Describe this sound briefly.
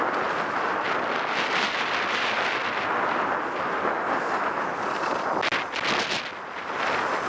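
Wind rushing over the microphone of a skier's body-mounted camera, mixed with skis scraping and hissing over firm groomed snow on a downhill run. The noise is steady.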